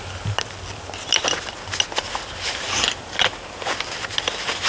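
Handling noise from a friction turkey call that has been wetted out: a few sharp clicks and light scratching, the loudest click about one and a half seconds in.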